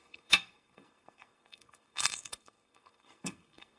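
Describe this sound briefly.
A man chewing a mouthful of okra stew and rice close to the microphone.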